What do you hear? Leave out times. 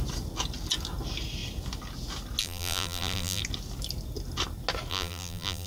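Close-up chewing and biting with scattered sharp crunches, from eating fresh cucumber slices and stewed cabbage.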